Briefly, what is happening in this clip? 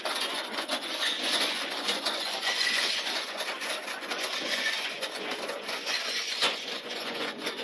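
Steel hoops of a rolling car cage grinding over rough concrete as the cage is pushed along: a steady rasping scrape, with many small clicks and rattles.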